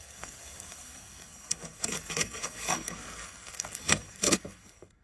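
An omelette of eggs and greens sizzling in a pan with a steady hiss. From about one and a half seconds in, a metal slotted spatula scrapes and clicks against the pan several times as it is worked under the omelette, the two loudest scrapes near the end, and then the sizzling cuts off suddenly.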